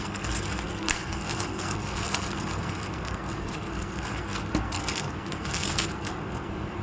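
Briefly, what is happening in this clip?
Scattered light clicks and taps from wooden popsicle sticks and a plastic bottle being handled, over a steady background hum and hiss.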